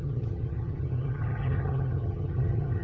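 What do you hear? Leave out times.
Diesel locomotive engines of an approaching Florida East Coast freight train, a steady low rumble that slowly grows louder as the train nears.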